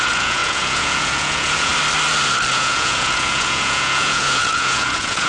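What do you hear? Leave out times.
Motorcycle engine running at road speed under heavy wind rush over the microphone.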